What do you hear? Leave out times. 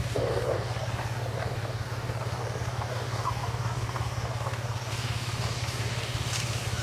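Engine running steadily at a constant speed, a low even note with a fast regular pulse.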